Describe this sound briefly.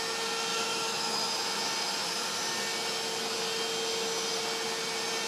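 Shapeoko CNC router's spindle running and cutting a circular recess in half-inch birch plywood, a steady whine with several steady tones over a constant hiss.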